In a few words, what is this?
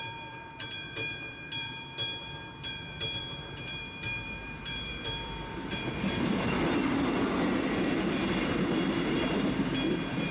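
crossing bell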